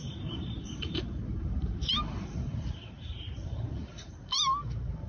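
Young kitten mewing twice, two short, high-pitched, wavering mews about two and a half seconds apart.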